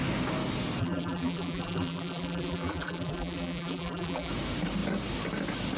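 Steady drone of running factory machinery from a PET preform injection moulding line. A few light clacks of hard plastic preforms knocking together as they are handled come in about halfway through.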